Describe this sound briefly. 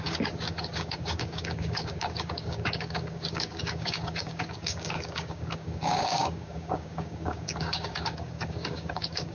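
A person chewing and biting into seasoned fried chicken and cheese balls, with dense small crunching and chewing clicks.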